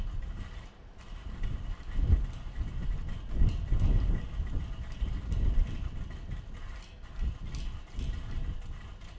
outskirts of Camacha - revolving chimney
clatter of a revolving chimney on a roof of a concrete building
Camacha, Portugal, May 2015